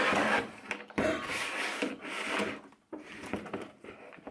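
A hard plastic equipment case being slid and turned round on a tabletop: two long scraping rubs, then a few light knocks.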